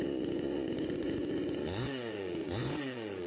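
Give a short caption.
Brand-new Garwinner chainsaw's two-stroke gas engine running on its first start.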